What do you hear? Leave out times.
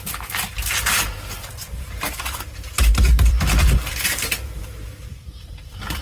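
Aerosol spray-paint cans being shaken, their mixing balls clattering, and sprayed in repeated hissing passes, with a few dull thumps from handling on the work table.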